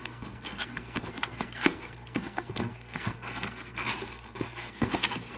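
Hands handling cardboard boxes and packaging: irregular taps, knocks and rustles as a small cardboard box is pulled out of a larger carton, with one louder knock about one and a half seconds in. A steady low hum runs underneath.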